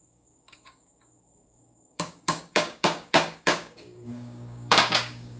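Ball-peen hammer gently tapping a steel socket that drives a 6000ZZ ball bearing into a BLDC trimmer motor's housing, pressing only on the outer race. A quick run of six metallic taps starts about one and a half seconds in, and two more taps follow about a second later.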